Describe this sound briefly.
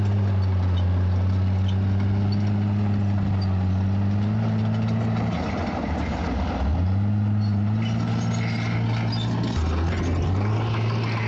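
D31P bulldozer's diesel engine running steadily and loudly.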